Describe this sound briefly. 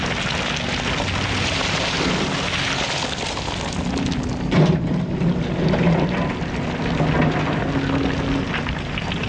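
Volvo EC300EL hybrid excavator running under load, its engine and hydraulics humming with a pitch that shifts as the boom works, while the bucket digs into a pile of broken rock and the stones clatter and grind against it.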